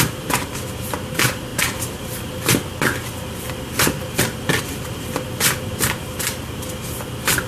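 A deck of tarot cards being shuffled by hand: soft, irregular snaps of cards, about two or three a second.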